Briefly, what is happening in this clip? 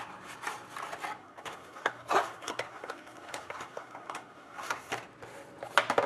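Hands handling a cardboard trading-card box and a foil-wrapped card pack.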